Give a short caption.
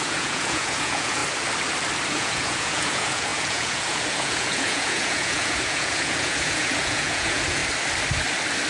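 Shallow rocky stream rippling steadily over stones.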